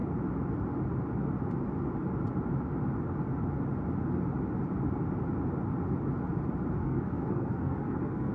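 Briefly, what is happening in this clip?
Steady cabin drone of a Boeing 737-9 MAX in flight, heard from inside the cabin: its CFM LEAP-1B engines and airflow make an even, low rumble with a faint steady hum.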